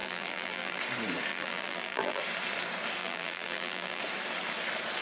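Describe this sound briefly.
Beef rib steak and sliced vegetables sizzling on an electric contact grill, a steady hiss, with a few short clicks of metal tongs against the grill plate as the vegetables are turned.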